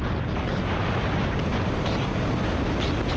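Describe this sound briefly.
Honda XRE190's single-cylinder engine running under way, with heavy wind noise on the microphone.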